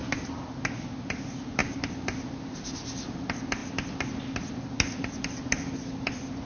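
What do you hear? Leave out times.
Chalk on a blackboard while structures are written.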